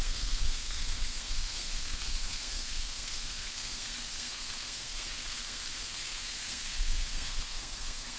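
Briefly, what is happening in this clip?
Wind buffeting the microphone in uneven deep rumbles that swell and fade, over a steady hiss.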